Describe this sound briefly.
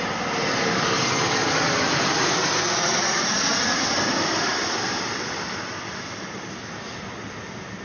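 Jet airliners on landing approach passing low overhead. The Delta Boeing 757-200's engine noise falls in pitch and fades as it goes past.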